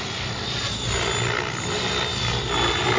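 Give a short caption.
Align T-Rex 700E electric RC helicopter flying aerobatic manoeuvres: a steady high motor whine under rotor-blade swishes that swell and fade as it flips and turns.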